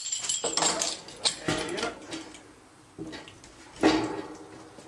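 Metallic clinks and rattles of equipment being handled, with a louder knock about four seconds in.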